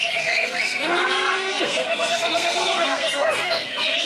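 Cucak ijo (green leafbird) singing among many other songbirds at once, a dense mix of overlapping whistles, warbles and trills, with a steady warbling trill running through.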